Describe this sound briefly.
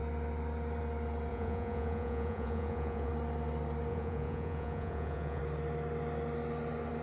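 Heavy-equipment diesel engine running steadily at a constant speed.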